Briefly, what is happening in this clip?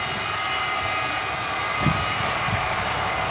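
Fendt 514 tractor and McHale round baler running steadily while baling, a constant engine drone with a high machinery whine over it. A few short low thumps break in.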